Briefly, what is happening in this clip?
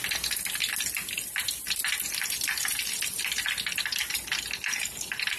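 Corn fritters deep-frying in a pan of hot oil: a steady, dense sizzle with many small crackling pops.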